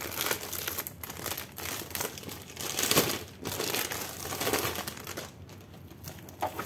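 Crinkling and rustling of the clear plastic packaging of a diamond painting kit as hands handle and unwrap it, in irregular bursts that are loudest a little over two and a half seconds in.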